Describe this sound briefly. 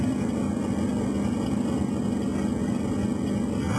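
Drag-racing car engines running loud at the starting line, the revs rising and falling.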